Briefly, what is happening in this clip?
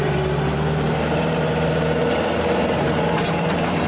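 Bobcat S220 skid steer loader's diesel engine running steadily at working revs. Its pitch sags briefly a few times as the machine drives and pushes its bucket into a dirt pile.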